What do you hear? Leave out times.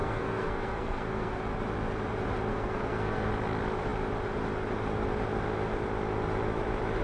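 Motor scooter engine running while cruising on a highway, with wind and road noise over the microphone.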